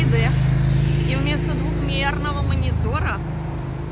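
A steady low motor hum, like an engine running close by, under brief fragments of a woman's voice; the hum eases a little near the end.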